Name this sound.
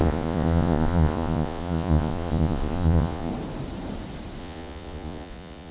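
thunder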